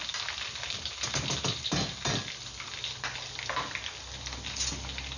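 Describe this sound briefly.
Hot oil sizzling and crackling steadily in a steel wok as food fries.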